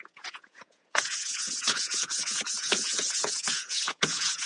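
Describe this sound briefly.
Hand scuff-sanding a painted, lacquered cabinet door with 320-grit sandpaper.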